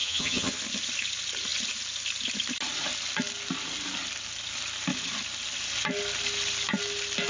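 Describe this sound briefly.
Sliced onions sizzling in hot oil in a large aluminium pot, stirred with a metal ladle that scrapes and clinks against the pot.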